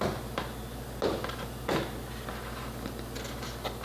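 Hands handling a cardboard keyboard box on a desk: four sharp taps and knocks in the first two seconds, then only faint ticks as a fingernail works at the box's sticker.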